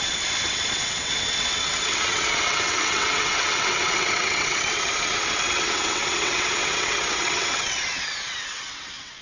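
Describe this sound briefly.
Corded electric drill boring into a wooden board.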